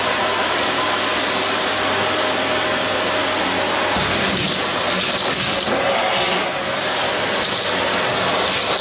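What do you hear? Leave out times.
Electrolux canister vacuum cleaner running steadily, its suction hiss swelling and falling again and again as the nozzle works the floor.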